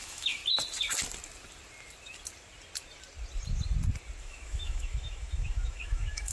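Rural outdoor ambience with faint bird chirps, the clearest just under a second in. From about three seconds in, a low rumble on the microphone becomes the loudest sound.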